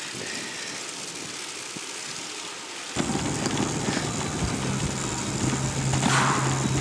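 Bicycle riding with wind and tyre hiss on smooth asphalt. About three seconds in it switches to a dense rattling rumble as the bike rolls over paving stones, with a steady low hum in the background near the end.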